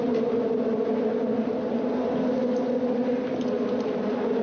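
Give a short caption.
Steady, loud mechanical drone holding one constant pitch with overtones, like an engine or a passing vehicle.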